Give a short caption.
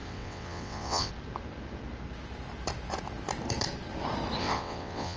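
Whittling knife cutting basswood by hand.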